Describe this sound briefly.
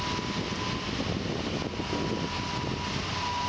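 Case tracked excavator's diesel engine running steadily under load.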